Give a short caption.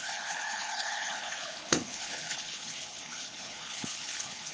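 Vegetable rolls deep-frying in hot oil in a wok: a steady, soft sizzle.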